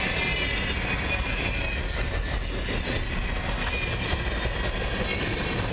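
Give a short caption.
Covered hopper cars of a long freight train rolling past at track side, steel wheels rumbling steadily on the rails with a faint high whine from the wheels.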